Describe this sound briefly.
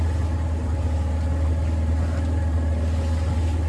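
Boat's outboard motor running steadily, an even, loud drone that holds the same pitch throughout.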